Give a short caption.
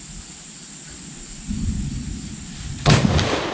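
Three shots from a 12-gauge AK-pattern semi-automatic shotgun (SDS Imports AKSA S4) firing slugs.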